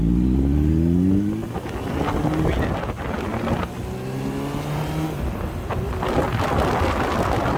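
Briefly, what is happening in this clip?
Suzuki 600cc inline-four motorcycle engine idling steadily.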